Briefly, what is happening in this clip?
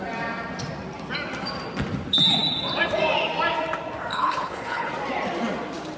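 Basketball game in a gym: a basketball dribbling and bouncing on a hardwood court, with spectators and players talking and calling out in the echoing hall.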